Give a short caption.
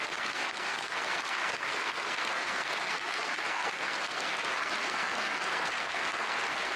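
Concert audience applauding, breaking out all at once and holding as steady, dense clapping.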